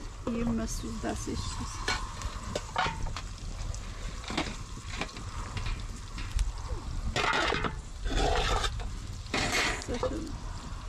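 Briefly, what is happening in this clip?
Food frying in oil in a wide pan over a wood fire, a steady sizzle throughout.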